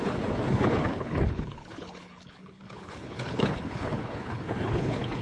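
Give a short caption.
A fishing kayak's hull grinding and scraping over shingle as it is pushed down into the water, picked up loud and rough by the camera mounted on the kayak.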